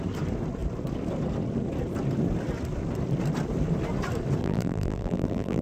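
Wind buffeting the microphone over the wash of choppy water close by, with scattered small splashes and knocks.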